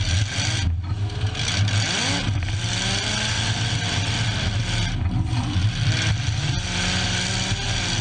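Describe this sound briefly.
A bump-and-run demolition derby car's engine, heard from inside the stripped cab, running hard and revving up and down as the car is driven around the arena.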